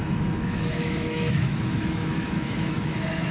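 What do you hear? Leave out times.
Steady, loud drone of the Taima ferry's machinery heard inside its car deck: a low rumble with a few faint, steady whining tones over it.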